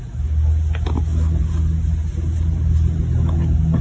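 A low, steady rumble that sets in just after the start, with a couple of faint clicks about a second in.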